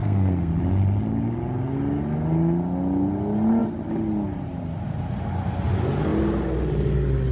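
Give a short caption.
Nissan Skyline R32 sedan accelerating hard away, its engine note climbing in pitch, dropping at each upshift and climbing again.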